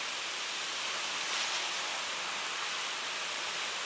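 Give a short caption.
Heavy rain pouring down in a gusty storm: a loud, steady hiss that swells slightly now and then.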